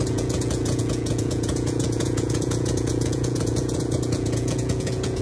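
ATV (quad bike) engine running steadily at idle, close by, with a fast, even putter and no revving.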